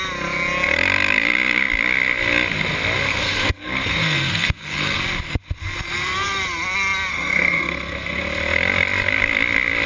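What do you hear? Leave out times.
Motocross dirt bike engine heard from on board, revving up and down as the rider works the throttle around the track. The sound drops off sharply several times, as when the throttle is chopped.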